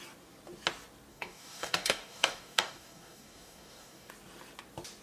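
Wooden spoon stirring thin strawberry purée in a small stainless-steel saucepan, with a string of sharp knocks of the spoon against the pan, most of them in the first three seconds and a few fainter ones near the end.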